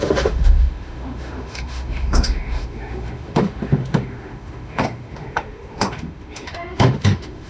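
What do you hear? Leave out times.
Small hard objects being picked up, handled and set down while tidying a room.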